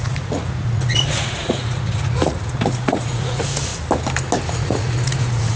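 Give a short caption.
Footsteps and scattered knocks of someone running outdoors, picked up close by the camera microphone, over a steady low hum.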